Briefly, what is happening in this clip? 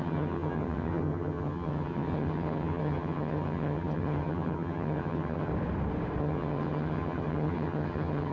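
Steady road noise inside a car travelling at freeway speed: tyre and wind noise with the engine's drone.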